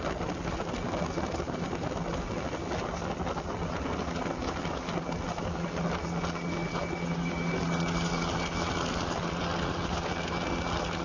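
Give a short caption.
Small aircraft's engine droning steadily inside the cabin, a constant low hum over a rush of air.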